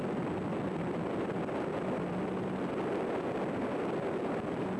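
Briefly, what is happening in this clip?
Steady rushing of wind on the microphone, with the faint drone of a ParkZone T-28 electric model plane's motor and propeller wavering in pitch as it flies.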